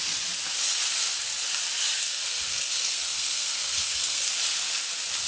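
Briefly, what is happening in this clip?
Spatchcocked poussins and diced celery sizzling steadily on a hard-chrome steel gas plancha.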